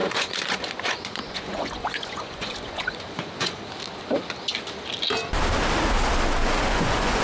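Light clicks, clinks and crinkles of a metal pot and its wire handle being handled as paper is laid over the raw chickens in it. About five seconds in this gives way to the steady rushing of a mountain stream.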